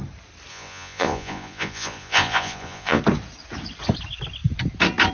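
Footsteps and knocks as a person climbs up into a pickup truck bed and walks across the bed mat: a string of irregular thuds, with a faint metallic ring twice.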